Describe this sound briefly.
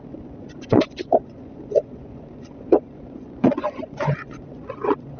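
Sheet of vinyl wrap film being handled and laid onto a flat panel.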